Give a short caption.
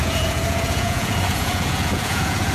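Auto-rickshaw engine running while the rickshaw drives along, heard from inside its open cabin: a steady, pulsing low rumble with road noise.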